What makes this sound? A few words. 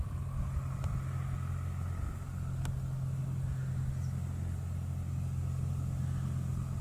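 engine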